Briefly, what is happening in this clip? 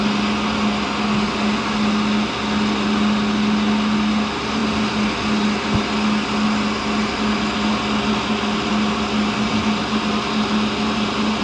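Cincinnati tool and cutter grinder running with a steady hum.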